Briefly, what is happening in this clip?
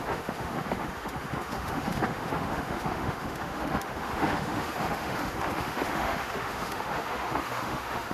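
Wind buffeting the microphone over the engine and tyre noise of a moving vehicle, in irregular gusts.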